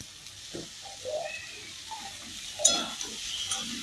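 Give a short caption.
Spatula stirring chickpeas in masala gravy in a steel kadai.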